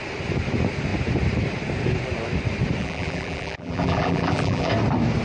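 Hydraulic excavator working at a canal channel: its diesel engine runs under a steady rushing hiss of wind or flowing water. The sound gets louder from about three and a half seconds in, with irregular knocks and scrapes.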